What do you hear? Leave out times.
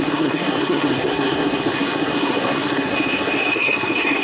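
A faint small engine idling steadily, with a rapid even pulse.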